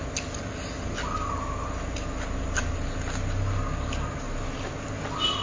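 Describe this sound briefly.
Close-up eating sounds from a clip-on microphone: wet chewing and mouth clicks while eating cucumber salad with rice noodles by hand, with a few soft thumps against the microphone.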